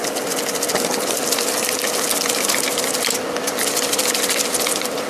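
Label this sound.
metal parts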